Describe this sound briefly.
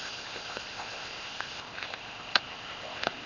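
Rain-swollen woodland creek running steadily, a constant rushing hiss.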